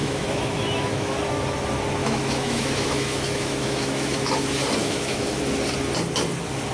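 Steady roar and hum of the wok burner with the chicken-chilli sauce sizzling in the steel wok. A few light clinks of the steel ladle against the wok as it stirs.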